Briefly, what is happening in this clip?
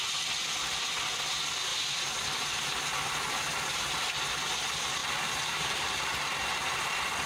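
Electric train running at speed, heard from inside the cab as a steady rushing noise of wheels on rails, sped up fourfold so that it sits high in pitch, like a hiss.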